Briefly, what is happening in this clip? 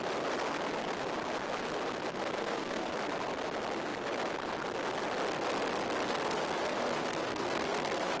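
Steady rush of wind on the microphone of a BMW F650 motorcycle riding at road speed, with the engine running underneath, loud and unchanging throughout.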